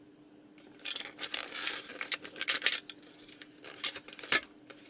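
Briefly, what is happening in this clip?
Thin moulded plastic candy-kit tray being handled and flexed, giving sharp clicks and crackles. There are two clicks early, a short rustle.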